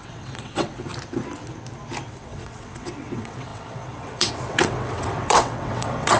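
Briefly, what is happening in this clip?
Homemade glue slime squished and pressed flat by hand, giving sharp pops and clicks as trapped air bursts out of it. A few soft clicks come first.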